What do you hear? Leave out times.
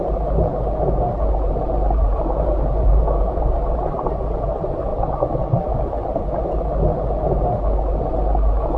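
Steady, muffled rush of stream water heard underwater through a camera's waterproof housing, with a low rumble and a few faint clicks.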